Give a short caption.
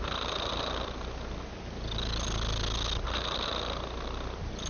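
Tabby-and-white kitten purring contentedly while being stroked.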